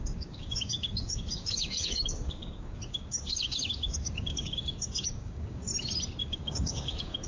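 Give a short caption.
European goldfinch singing.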